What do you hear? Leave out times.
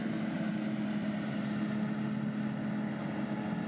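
CLAAS Jaguar 840 self-propelled forage harvester running under load as it cuts and chops standing maize for silage: a steady engine and machinery hum with a held tone.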